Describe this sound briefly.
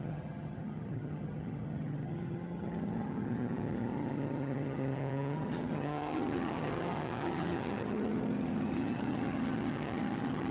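Racing saloon car's engine heard from inside its stripped, roll-caged cabin, running hard on the track. Its pitch rises and falls again and again as the car accelerates and slows through the laps.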